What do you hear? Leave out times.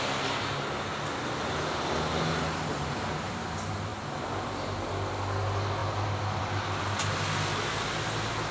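Vertical turret milling machine running, its spindle motor humming steadily while a drill bit cuts into a metal plate.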